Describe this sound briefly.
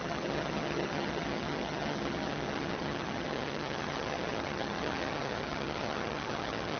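Steady rushing noise of ocean surf breaking and washing up the sand.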